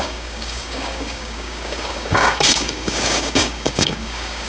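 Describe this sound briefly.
Tarot cards being handled on a table.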